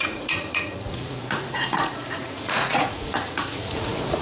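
Shredded young ginger frying in hot oil in a nonstick wok, sizzling as a metal spatula stirs it, with a run of sharp clicks and scrapes of the spatula against the pan. The hot oil is cooking the raw ginger.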